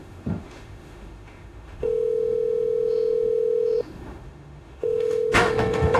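Telephone ringing tone heard on the line: one steady tone held for about two seconds, a pause of about a second, then the tone again. A few sharp knocks or handling noises come over the second ring.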